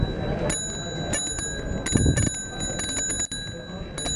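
Bicycle bell rung over and over in quick double "ting ting" strikes, each leaving a clear high ringing tone that hangs on between strikes. Another pair of rings comes near the end.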